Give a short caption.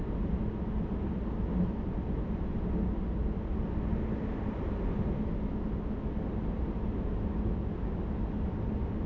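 Steady running noise of the JR Hokkaido Hakodate Liner electric train heard from inside the passenger car, low and even.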